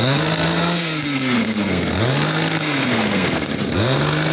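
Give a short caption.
Echo Green 24cc two-stroke brush cutter engine being pull-started.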